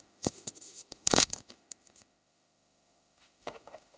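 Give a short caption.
Rustling and knocking from a handheld smartphone being handled close to its microphone, in irregular scrapes and clicks.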